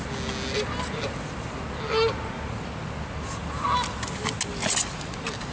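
Geese honking now and then, several short calls over a steady low rumble of wind. A few sharp knocks come near the end.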